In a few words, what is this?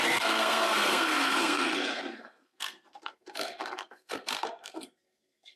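mixer grinder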